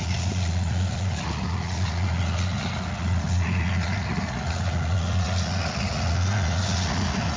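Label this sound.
combine harvester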